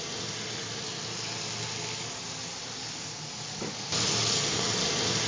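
Bison New York strip steaks sizzling in browned butter in a hot cast iron grill pan, a steady faint hiss that gets louder about three and a half seconds in. The sizzle is the sign of a proper sear starting.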